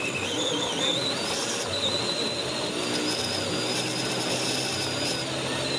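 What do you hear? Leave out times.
Electric motor and gearbox of an 8x8 RC scale truck whining as it crawls up a steep dirt slope.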